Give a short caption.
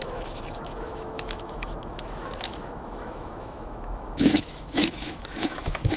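A whole roasted lamb being carved with a knife on a wooden board: irregular crackling, scraping and tearing as the crisp roasted skin and meat are cut and pulled apart, with sharp cracks as joints give way.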